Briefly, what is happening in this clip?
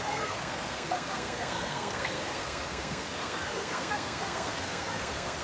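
Steady rush of falling water from the Rain Vortex, the indoor waterfall at Jewel Changi Airport, with faint voices of people around it.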